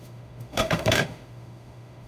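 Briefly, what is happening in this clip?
Handling noise of hand bow-making.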